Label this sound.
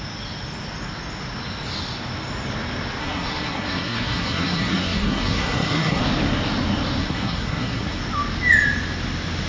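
oriole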